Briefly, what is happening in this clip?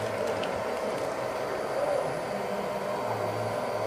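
Radio-controlled model Caterpillar 980 wheel loader's motors whirring steadily as it tips its bucket and backs away.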